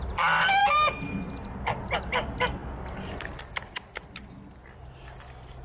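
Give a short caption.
Geese honking.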